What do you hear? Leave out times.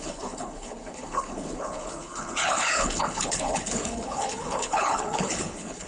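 Farmyard birds calling throughout with short wavering calls. Rabbits scuffle on a hutch's wire-mesh floor.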